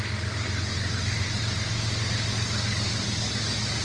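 Coal train passing: a steady low drone with a broad rumble of freight cars rolling on the rails.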